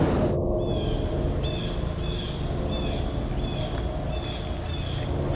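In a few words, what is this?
bird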